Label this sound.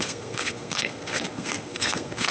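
banknotes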